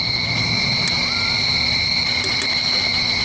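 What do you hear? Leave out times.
Crickets trilling in one steady high-pitched note, with faint scattered clicks.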